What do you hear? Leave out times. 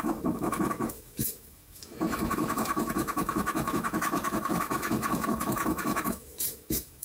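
A coin scratching the latex coating off a scratchcard in rapid back-and-forth strokes.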